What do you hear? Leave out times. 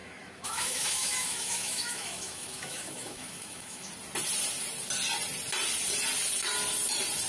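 Banana slices frying in hot oil in a wok.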